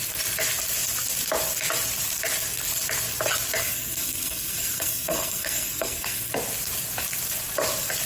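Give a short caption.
Diced onion, minced garlic and dried shrimp frying in hot oil in a nonstick wok: a steady sizzle under irregular scrapes and taps of a wooden spatula stirring against the pan.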